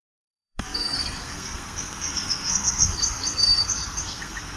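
Silence for the first second, then outdoor sound cuts in suddenly: small birds chirping in quick, high, repeated notes over a low background rumble.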